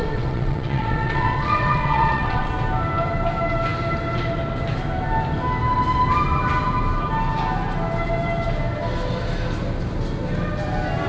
Taichung Station, Central Dist., Taichung City - Walking in the underpass
Walking in the underpass, Air conditioning noise, Street performers, Footsteps